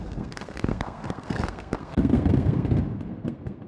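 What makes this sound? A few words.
crackling pops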